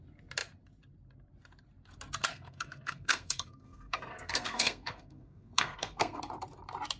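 Plastic fiber optic wall box being handled and opened: a run of irregular sharp plastic clicks and rattles as its snap-fit cover buckles are unclipped and the cover is pulled off and turned in the hands.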